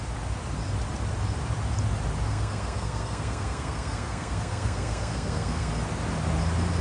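Insects chirping in short, rapid trains of high pulses that recur every second or so, over a low steady outdoor rumble; a low hum joins about five seconds in.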